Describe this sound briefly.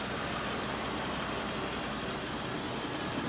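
Steady, even vehicle noise: a heavy truck's engine running with road traffic.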